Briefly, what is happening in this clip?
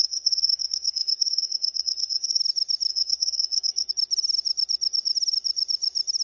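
Crickets chirping in a steady, fast, high-pitched trill.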